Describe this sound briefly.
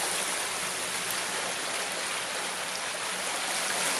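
Sea surf washing against a rocky shore: a steady rushing noise, broken by a few sudden brief dips.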